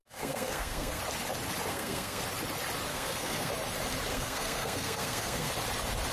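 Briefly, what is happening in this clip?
Muddy floodwater running steadily over and along a flooded road, a continuous rush of water.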